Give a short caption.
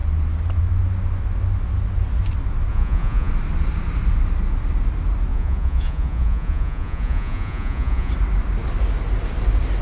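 Steady low rumble of city traffic heard from a rooftop.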